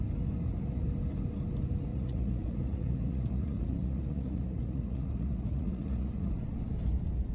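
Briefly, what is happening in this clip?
Cabin noise of an Airbus A321 on final approach: a steady loud rumble of jet engines and airflow.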